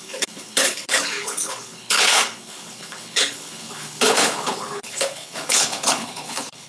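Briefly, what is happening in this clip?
Steel parts and hand tools of a Renault JF017 CVT gearbox clinking and knocking as it is stripped down: uneven sharp metallic clicks.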